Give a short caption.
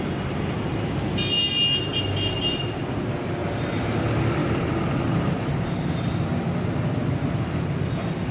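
Steady outdoor road-traffic noise.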